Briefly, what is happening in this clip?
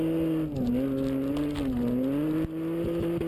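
Mitsubishi Magna front-wheel-drive V6 racing flat out on a gravel track. The engine note climbs, holds and drops again with throttle and gear changes, over a constant rush of gravel and wind noise.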